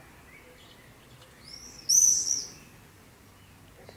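Common swift screaming: one shrill burst of high, arching notes about a second long, halfway through.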